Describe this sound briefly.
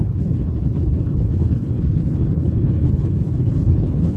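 Steady low rumble inside a jet airliner's cabin, the engines and air system heard from a passenger seat before takeoff.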